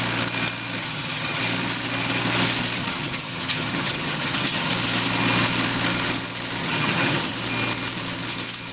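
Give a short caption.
A mini excavator's engine running steadily while a Raptor EX-30 hydraulic flail mower on its arm spins, cutting through grass and brush.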